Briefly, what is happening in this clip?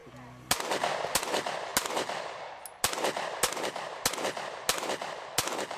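9mm pistol shots.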